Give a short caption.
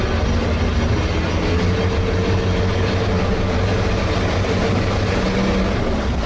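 Sherp amphibious ATV's diesel engine running steadily under load, a deep continuous drone.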